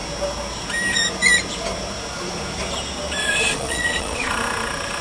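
Male Malinois (Waterslager) canary singing: a few short whistled notes, then from about four and a half seconds in a low, rapid rolling trill.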